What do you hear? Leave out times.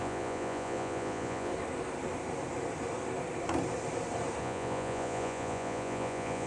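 Nagoya Municipal Subway Tsurumai Line 3000-series train running through a tunnel, heard from inside the car: steady running noise with a motor hum.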